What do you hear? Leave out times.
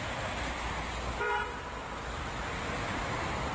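A TMK 2200 low-floor tram approaching along the street track.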